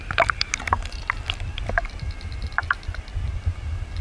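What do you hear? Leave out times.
Action camera in a waterproof housing dipped under a river's surface: a muffled low rumble.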